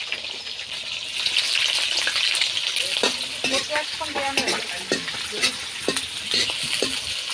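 Oil sizzling as food fries in a wok, a steady hiss that grows louder about a second in, with scattered sharp clicks.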